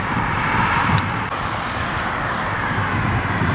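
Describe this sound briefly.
Road traffic going by, with wind buffeting the microphone.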